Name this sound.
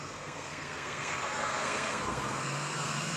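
pickup truck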